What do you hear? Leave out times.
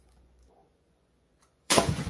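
Plastic bag and bubble wrap crinkling and being torn open, with cardboard box flaps handled, in irregular bursts of rustling.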